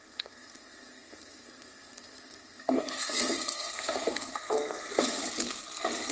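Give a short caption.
Spices and vegetables frying in oil in a pan, sizzling.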